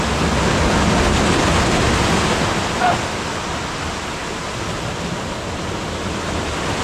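Sea waves breaking and washing up a sandy beach among rocks, a steady hiss of surf that swells about one and a half seconds in and again near the end. A short chirp about three seconds in.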